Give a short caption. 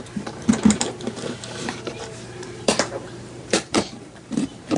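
Tech Deck fingerboard clicking and clacking irregularly against hard surfaces, with a few short scraping rolls in between.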